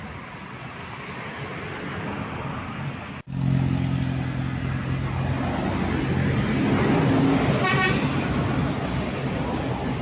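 Road traffic on a mountain bend, then a Mercedes-Benz coach's diesel engine running with a steady low hum as it passes close by. About seven and a half seconds in, a horn gives a short toot.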